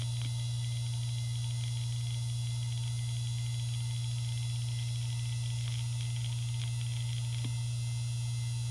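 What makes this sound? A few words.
hard drive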